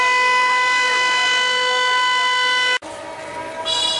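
A loud siren holding one steady pitch, cutting off abruptly about three seconds in.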